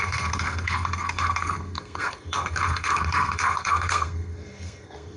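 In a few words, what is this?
spoon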